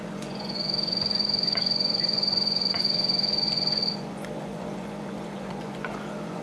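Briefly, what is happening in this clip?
Aquarium pump humming steadily, with water trickling and scattered small ticks.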